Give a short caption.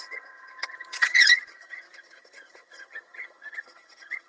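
Soft clicks and light wet handling sounds of a liquid face mask being spread onto the skin by hand.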